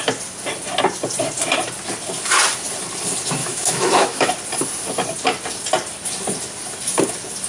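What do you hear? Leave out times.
Irregular light clicks and taps of gloved hands handling wires and parts around a golf cart's forward/reverse switch.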